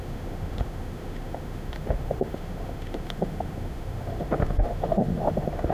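Muffled underwater sound of water moving around a submerged camera: a faint low rumble with scattered small pops and clicks, which bunch up and grow louder about four and a half seconds in.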